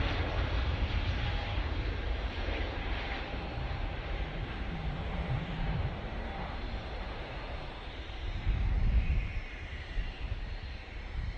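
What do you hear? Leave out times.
Emirates Airbus A380-842's four Rolls-Royce Trent 900 turbofans at takeoff thrust as the jet rolls down the runway and lifts off. A deep steady rumble carries a high engine whine that slides slightly lower as the aircraft passes.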